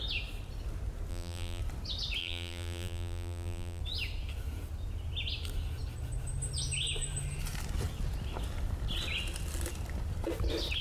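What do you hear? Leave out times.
Woodland ambience.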